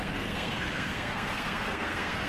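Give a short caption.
City street traffic: a steady rumble of passing vehicles.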